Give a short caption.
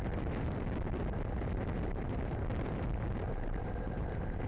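Sym Wolf 150 motorcycle's single-cylinder engine running steadily under way, with heavy wind rush on the microphone largely covering the engine note.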